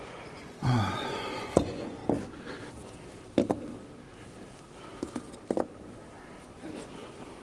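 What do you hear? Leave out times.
Small blocks being set down and shifted on a tabletop: a scattered series of short knocks and scrapes.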